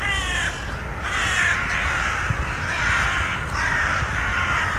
Gaudystraße, Prenzlauer Berg, Berlin, Deutschland - Gaudystraße, Berlin - crows
At 0'23 there's a moment when about 150 crows lift off from the trees simultaneously, unprovoked. You can hear the multitude of flaps, as they are flying over me, almost silently. [I used the Hi-MD-recorder Sony MZ-NH900 with external microphone Beyerdynamic MCE 82]